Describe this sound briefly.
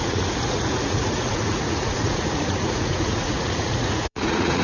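Water rushing over a small waterfall, a steady rush of noise.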